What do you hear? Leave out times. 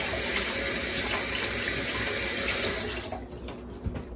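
Kitchen sink faucet running steadily while hands are washed under it.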